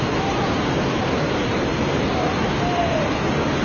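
Flash-flood torrent of muddy water rushing down a street: a loud, unbroken rush of water. Faint distant voices call out briefly about half a second in and again near three seconds.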